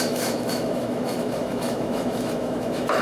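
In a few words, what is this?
bread knife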